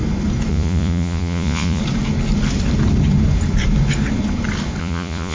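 Puppies playing, with short yips and scuffling sounds scattered over a steady low rumble that swells briefly about two and a half seconds in.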